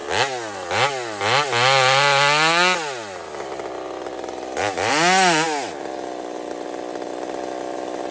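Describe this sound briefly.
Husqvarna 372XP two-stroke chainsaw cutting into a stump.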